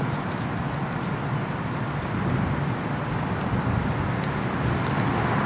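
Diesel locomotive running at low throttle as it creeps closer at a crawl, a low steady engine drone under a steady hiss, growing a little louder about four and a half seconds in.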